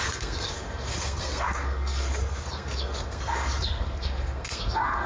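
A dog whimpering faintly in short yips, a few times, over a steady low background hum.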